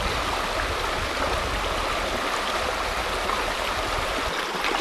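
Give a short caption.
Shallow rocky stream with small rapids, water rushing steadily over stones.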